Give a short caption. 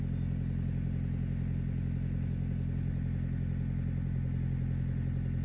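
A motor running steadily at constant speed, giving a low, even hum that does not change.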